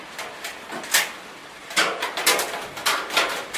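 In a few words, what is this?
rain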